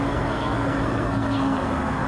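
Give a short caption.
Scattered short, high bird chirps, each a quick downward slide, over a steady low outdoor background hum.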